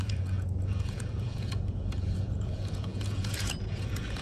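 Spinning reel being cranked, its gears whirring with a steady low hum and scattered small clicks as line is reeled up to feel for a biting fish.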